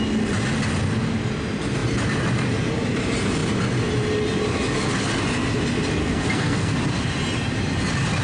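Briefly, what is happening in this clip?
Union Pacific double-stack intermodal train rolling past steadily: a continuous rumble of the container cars with frequent clicks of the wheels over rail joints.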